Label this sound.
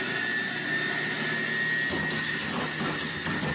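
juicer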